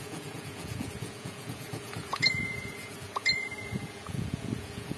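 Colouring on paper: a green colouring tip scratching in short, quick back-and-forth strokes across the page. Two brief high ringing pings sound about a second apart midway through.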